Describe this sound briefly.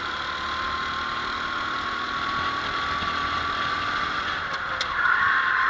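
Racing kart's engine running continuously, its pitch climbing slowly as it accelerates and dropping back several times as it slows for corners.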